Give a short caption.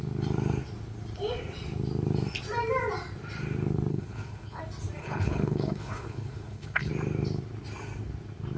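A domestic cat purring while being stroked.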